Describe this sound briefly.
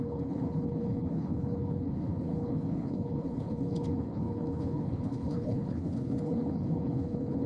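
Steady cabin noise of an Airbus A321 on final approach with flaps extended: the rush of engines and airflow, with a steady whine running through it.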